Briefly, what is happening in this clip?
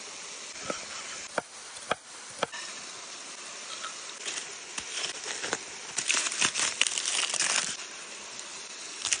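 Steady rush of a small woodland waterfall and stream.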